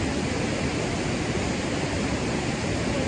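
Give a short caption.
River rapids, rushing water making a steady, even noise.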